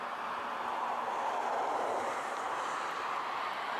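Jet engines of an Airbus A321neo (Pratt & Whitney PW1100G geared turbofans) running as the airliner moves along the runway: a steady rushing noise that swells a little about two seconds in.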